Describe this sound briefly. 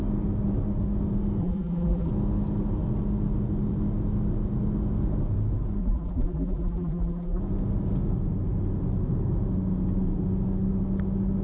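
Ferrari GTC4Lusso T's 3.9-litre twin-turbo V8, heard from inside the cabin. It cruises at a steady note over road and tyre noise.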